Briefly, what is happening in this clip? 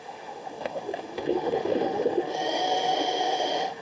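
Scuba diver breathing through a regulator underwater.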